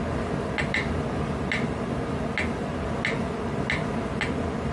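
About nine short, sharp clicks at uneven intervals, one pair close together about half a second in, over a faint steady hiss: fingertips and nails tapping on the smartphone that is recording.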